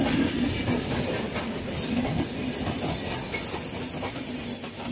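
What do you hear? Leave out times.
Bangladesh Railway intercity passenger coaches rolling past at speed, their wheels clattering over the rail joints.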